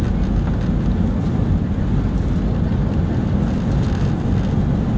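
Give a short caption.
Cabin noise of an Airbus A320 taxiing: a steady low rumble from its jet engines running at low power.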